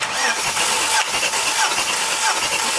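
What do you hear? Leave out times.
Ford AU Falcon inline-six cranking on its starter motor without firing, with a rhythmic beat as each compression stroke comes round. The engine is spun with the fuel pump relay removed so that a compression gauge can read one cylinder, here building to about 230 psi.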